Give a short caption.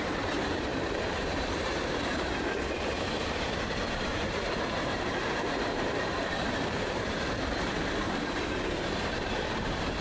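Freight cars of a long CSX mixed freight train rolling past close by: a steady rumble and rattle of steel wheels on rail, with faint high ringing tones over it.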